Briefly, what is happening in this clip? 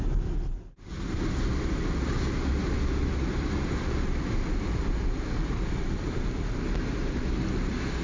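Heavy rain and rushing floodwater heard from a car.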